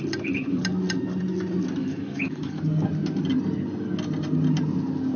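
Scattered metal clicks and clinks of a spanner working on a car's front brake caliper and steering knuckle, with birds calling in the background: low cooing and a few short chirps.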